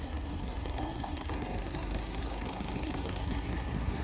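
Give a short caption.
Diesel train running on the rails.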